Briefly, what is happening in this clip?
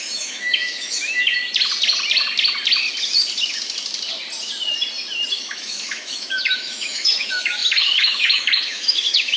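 Many birds chirping and calling at once, a dense overlapping chatter of short high chirps and whistles, broken now and then by short runs of rapid rattling notes.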